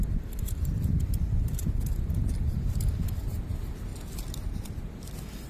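Wind buffeting the microphone as an uneven low rumble that eases toward the end, with scattered faint clicks.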